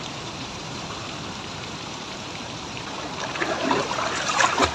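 Swimming-pool water lapping and splashing as a swimmer moves in it close to the phone, over a steady hiss. The splashes pick up about three and a half seconds in.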